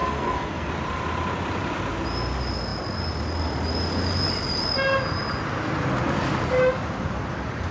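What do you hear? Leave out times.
City street traffic: cars driving past steadily.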